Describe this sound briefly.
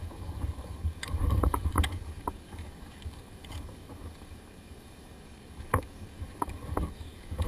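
Scattered knocks, clicks and scuffs from a tree climber moving about in the crown and handling his ropes and a stopped chainsaw.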